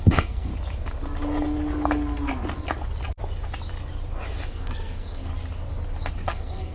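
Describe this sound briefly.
Close-miked eating sounds of rice and mutton fat curry eaten by hand: wet chewing, lip smacks and mouth clicks.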